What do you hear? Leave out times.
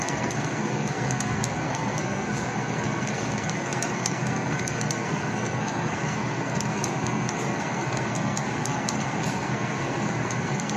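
Model train freight cars rolling along the layout track: a steady rolling rattle of small wheels, with scattered light clicks as they cross the rail joints.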